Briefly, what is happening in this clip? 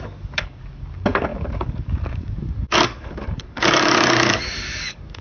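Cordless drill driving screws into a wooden board in short bursts of the motor.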